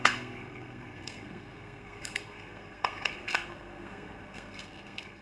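Light clicks and taps of die-cast toy cars against the plastic Hot Wheels Mega Hauler car carrier as they are slotted into its decks: a sharp pair at the start, then scattered single clicks and a small cluster about two and a half seconds in.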